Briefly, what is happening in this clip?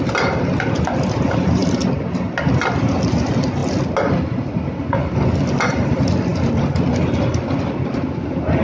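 Food sizzling in oil in a frying pan while a spatula stirs and scrapes it.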